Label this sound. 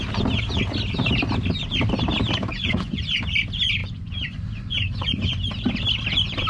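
chicks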